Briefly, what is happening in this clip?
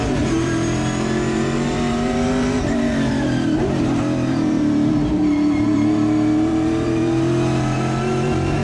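Road-course stock car's engine, about 388 wheel horsepower, heard from inside the cockpit at racing speed. It revs up under full throttle, its pitch climbing.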